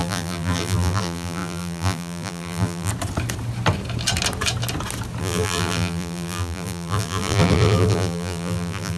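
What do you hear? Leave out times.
Chinchillas gnawing apple wood sticks: quick, irregular little clicks and crunches of teeth on wood.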